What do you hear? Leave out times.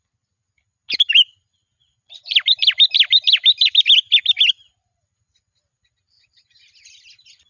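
Sooty-headed bulbul calling.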